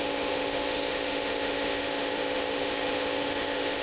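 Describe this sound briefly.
Compressed-air spray gun spraying clear coat onto a motorcycle fairing, a loud steady hiss of air and atomised paint.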